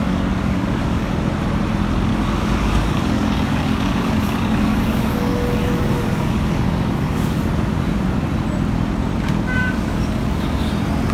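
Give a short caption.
City bus engine running as the bus pulls slowly away from the stop, over steady road traffic with passing motorbikes and cars.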